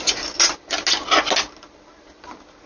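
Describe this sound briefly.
Handling of a plastic toy board and its small parts: squeaky scraping and rubbing.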